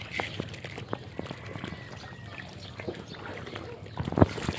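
Water splashing and trickling among a crowded mass of frogs, with scattered small splashes and a louder splash about four and a half seconds in.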